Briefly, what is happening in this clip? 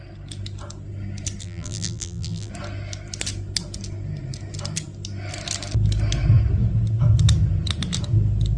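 Windcharger minibot toy being transformed by hand.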